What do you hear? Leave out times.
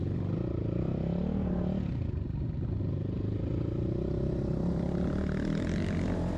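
A vehicle engine running continuously, its pitch rising and falling as the revs change.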